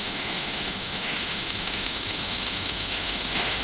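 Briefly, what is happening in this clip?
Automatic MIG welding of a pallet racking beam, with two torches arc-welding both ends at once.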